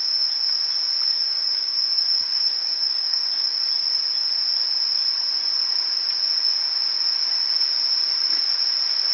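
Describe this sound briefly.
Insects in the forest giving one steady, unbroken high-pitched buzz.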